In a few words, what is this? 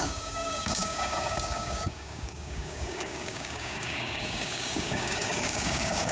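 mountain bike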